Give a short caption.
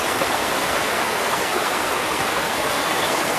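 Steady rushing of a flowing stream, with faint, short high-pitched blips scattered through it.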